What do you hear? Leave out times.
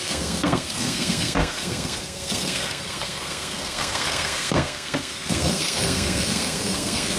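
Water spraying from a garden hose onto the floor of a metal roof box gutter, washing it out: a steady hissing spatter.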